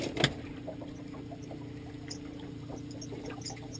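Boat's motor running steadily at trolling speed, a low even hum, with water sounds around the hull. A single knock about half a second in.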